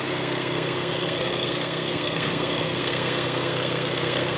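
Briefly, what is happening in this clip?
Yuchai YC15-7 mini excavator's diesel engine running steadily while the machine digs, with a faint high whine that comes and goes.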